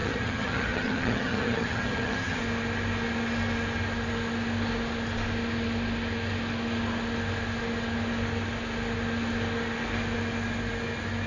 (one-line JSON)
{"title": "Lawica Airport, departure hall - cooling pollution and security commotion", "date": "2014-08-30 12:30:00", "description": "(binaural recording)\nwalking around the recently built departure hall. first approaching a cafe with a snack refrigerator which is oozing its buzz around the terminal. then making my way towards security area with ringing machinery, tumbling crates and impatient conversations.", "latitude": "52.42", "longitude": "16.83", "altitude": "88", "timezone": "Europe/Warsaw"}